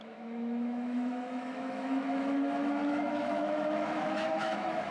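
Rhaetian Railway electric locomotive hauling a passenger train past at close range, its drive giving a whine that rises in pitch over the first three seconds and then holds, with a short hiss about four and a half seconds in.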